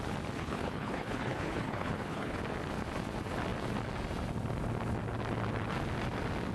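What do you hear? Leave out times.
Camera drone's propellers whirring steadily, with a low hum that wavers a little and wind noise on the microphone.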